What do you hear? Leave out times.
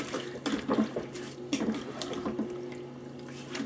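Wooden spoon stirring sliced beef and vegetables through a soy sauce and water mixture in a slow cooker pot: wet sloshing and stirring with irregular small knocks of the spoon against the pot.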